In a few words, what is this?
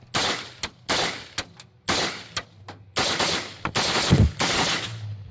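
rifle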